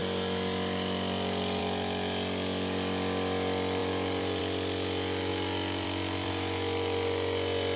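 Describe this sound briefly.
Air compressor running steadily, feeding a spray gun: an even motor hum with a constant airy hiss over it.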